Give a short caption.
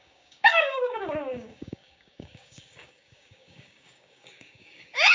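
High-pitched voices without words.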